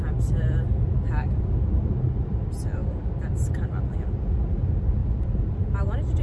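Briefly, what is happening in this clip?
Steady low road and engine rumble inside a moving car's cabin, under a woman talking.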